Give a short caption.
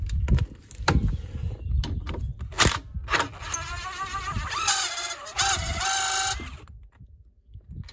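A DeWalt 18V brushless impact driver undoing a brake caliper guide bolt.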